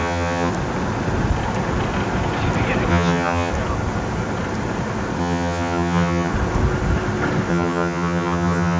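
Steady road and wind noise inside a car's cabin at highway speed, mostly a low tyre rumble.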